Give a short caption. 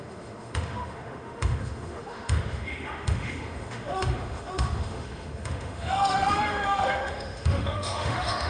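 Basketball game in a large gym.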